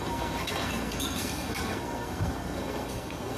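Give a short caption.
Clatter of dishes and serving utensils at a self-service buffet: scattered clinks and knocks of crockery and metal over a steady dining-room hum.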